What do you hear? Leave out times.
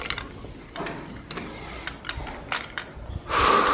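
Scattered light clicks and knocks of moving about with a pet stroller and pressing the elevator call button.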